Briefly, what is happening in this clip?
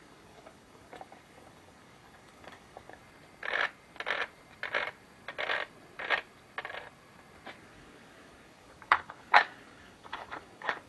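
Short clicks and rattles of a Lynxx 40 V chainsaw being put together by hand: its Oregon saw chain handled on the guide bar and the plastic side cover fitted.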